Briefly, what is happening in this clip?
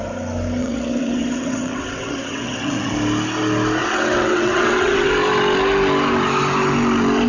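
Lifted 4x4 SUV on oversized mud tires ploughing through a flooded mud pit, its engine revving and climbing in pitch as it grows louder, with the rush of spraying water and mud.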